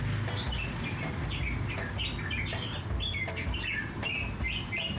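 Small songbirds chirping, a quick run of short, repeated calls, over a steady low background hum.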